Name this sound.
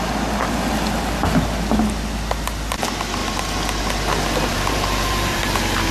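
car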